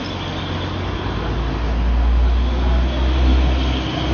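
Low rumble of a motor vehicle engine that grows louder from about a second in.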